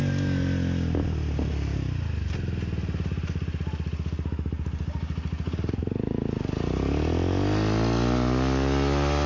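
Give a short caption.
Benelli RNX 125 motorcycle engine running through a replica Akrapovic aftermarket exhaust while ridden, the revs rising and dropping again and again.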